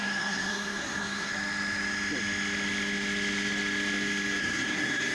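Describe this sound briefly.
Radio-controlled scale model helicopter, an Airwolf-style Bell 222, flying low. Its motor and rotor give a steady high whine that grows louder as it comes closer.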